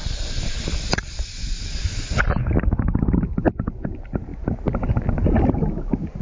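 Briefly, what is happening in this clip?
Water sloshing and gurgling heavily against an action camera dipped into and under river water, heard as a muffled, crackling rumble.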